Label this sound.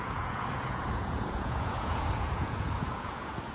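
road traffic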